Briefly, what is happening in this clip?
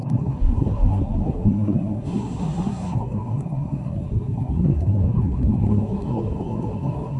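Muffled underwater rumble of a scuba diver breathing slowly through a regulator.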